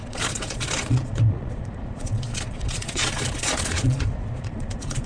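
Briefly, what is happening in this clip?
Trading card packs being torn open and the cards handled: wrappers crinkling and tearing, cards sliding and clicking against each other, in an irregular run of clicks and rustles.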